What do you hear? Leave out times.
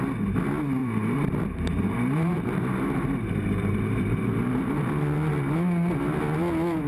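Yamaha 450 sport quad's single-cylinder four-stroke engine under hard riding, heard from on board. Its revs climb and drop over and over as the throttle is worked.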